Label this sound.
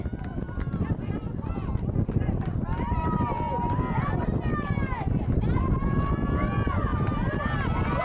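crowd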